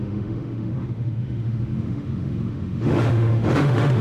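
Superbike fitted with a Scorpion aftermarket exhaust idling, then revved hard about three seconds in, the exhaust turning very loud.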